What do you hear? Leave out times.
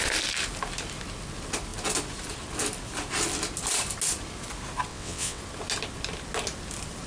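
Hands scraping, rustling and knocking on a stopped chainsaw as it is cleaned.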